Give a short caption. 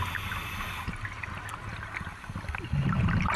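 Scuba regulator breathing underwater.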